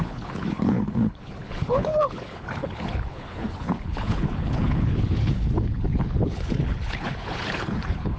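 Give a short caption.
Wind buffeting the microphone in a heavy, uneven rumble, over lake water lapping and splashing.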